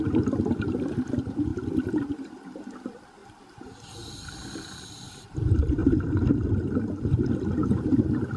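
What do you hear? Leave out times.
Scuba diver breathing through a regulator.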